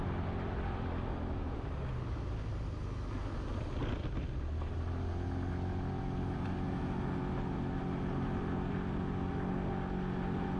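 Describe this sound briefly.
Motor scooter engine running under way.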